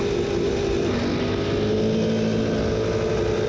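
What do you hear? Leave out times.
ATV engine running under way, its pitch falling and rising again several times as the throttle is eased off and opened back up.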